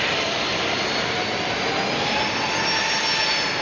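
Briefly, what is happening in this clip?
Jet engines of taxiing airliners at idle thrust.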